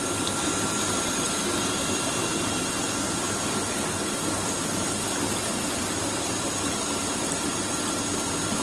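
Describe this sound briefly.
Ozone hydromassage tub running: a steady motor hum with a thin constant whine over the churning, bubbling water of the jets.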